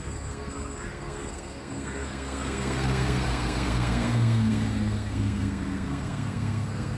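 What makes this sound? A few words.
engine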